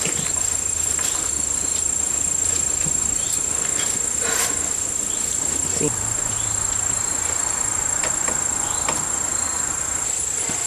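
Steady high-pitched chirring of insects, with a few faint clicks and rustles.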